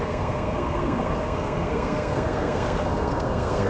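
Steady room noise: an even hiss and low hum with a faint steady tone, and no distinct events.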